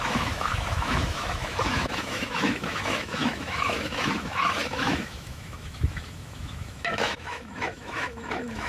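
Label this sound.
boiling syrup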